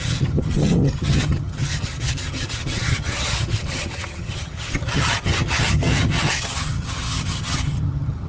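Paper towel rubbed and scrubbed over a circular saw's metal base plate, wiping red spray paint off with acetone so it stays only in the stamped scale numbers. It is an irregular scratchy rubbing that stops near the end.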